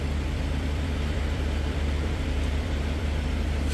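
Semi truck's diesel engine idling with a steady low drone.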